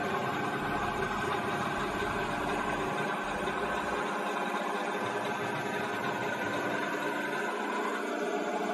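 Face mill on a vertical milling machine cutting across a metal block: a steady machining drone with several constant tones as the spindle turns the cutter through the cut.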